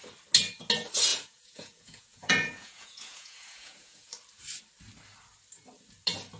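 Wooden spoon stirring vegetables in a non-stick pot, with several sharp knocks and clinks against the pot, one ringing briefly.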